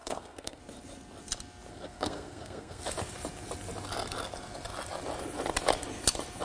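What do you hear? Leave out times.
Caulking gun pressing high-strength concrete adhesive out of its tube onto concrete block: irregular clicks and crackling as the bead is laid.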